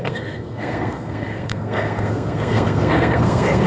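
Hard breathing from exertion, with a few light taps of hands and feet on the rubber gym floor, during a burpee-style floor exercise.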